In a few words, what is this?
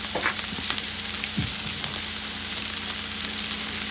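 frying food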